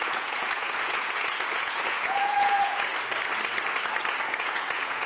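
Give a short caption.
Audience applauding steadily.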